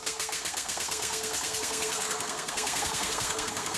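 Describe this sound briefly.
Locally built diesel engine running.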